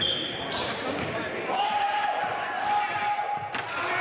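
Game sound in a basketball gym: a basketball dribbling on the hardwood court under echoing crowd noise and voices. A steady tone is held for about two seconds in the middle.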